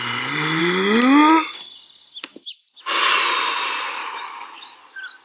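A person breathing: a voiced breath that rises steadily in pitch for nearly two seconds, then, about three seconds in, a long breathy sigh out that fades away.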